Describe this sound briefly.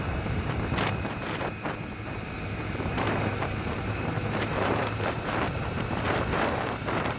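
A Yamaha motorcycle's engine running at a steady cruise, with wind buffeting on the microphone.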